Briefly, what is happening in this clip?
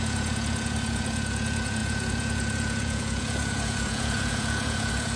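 BMW 335i inline-six engine idling steadily.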